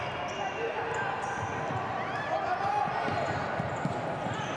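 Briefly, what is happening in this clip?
Futsal being played in a large indoor sports hall: the ball kicked and bouncing on the wooden court, with players' shouts and calls throughout.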